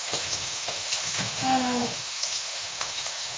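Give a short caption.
Battered onion pakoras deep-frying in hot oil in an aluminium kadhai: a steady sizzle of bubbling oil, with many fine crackles and pops.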